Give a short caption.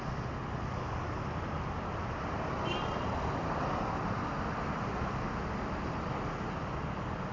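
Street traffic of cars and motorbikes passing, a steady hum of engines and tyres.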